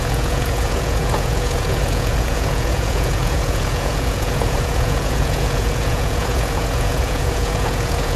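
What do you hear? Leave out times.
A kitchen fan runs with a steady hum and a thin, constant tone.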